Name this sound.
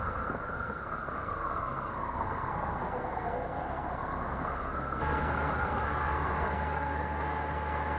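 siren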